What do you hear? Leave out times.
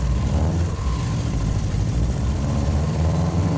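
Turbocharged Subaru flat-four engine and exhaust under way on the road, the note rising and falling as the car accelerates, lifts and shifts gears. It runs with a large exhaust leak at the turbo still unfixed, and is heard both inside the cabin and at the tailpipe.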